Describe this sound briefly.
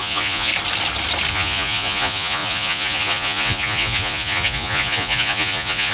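Battered fish pieces deep-frying in hot oil, a steady sizzle.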